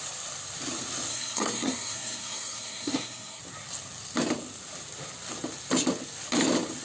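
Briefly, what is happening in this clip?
Rice vermicelli sizzling in a wok as it is stirred and tossed with a silicone spatula.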